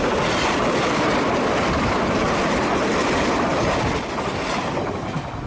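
JR 381-series Yakumo limited express electric train passing close by at speed, its wheels running loud on the rails; the noise drops away about four seconds in as the train goes past.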